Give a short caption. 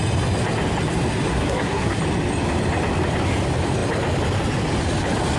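Container wagons of a long freight train rolling past close by: a steady, loud noise of steel wheels running on the rails.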